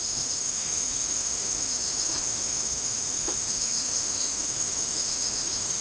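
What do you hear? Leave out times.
Chorus of autumn insects.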